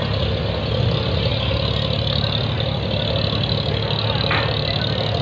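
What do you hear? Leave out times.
Diesel engines of abra water taxis running, a steady low drone.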